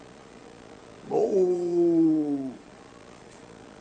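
A single drawn-out wordless vocal sound in a man's pitch range. It starts a little over a second in, lasts about one and a half seconds and slides down in pitch, over a faint steady hum.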